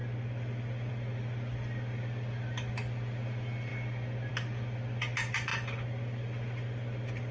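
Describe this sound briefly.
Scattered clinks and taps of a spoon, a plastic butter tub and seasoning containers being handled while cooking, each one short and separate, over a steady low hum.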